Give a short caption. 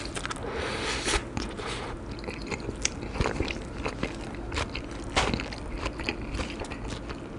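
Close-miked mouth sounds of a person biting into and chewing a beef burger with soft bun and lettuce: a steady run of irregular wet smacks and small clicks.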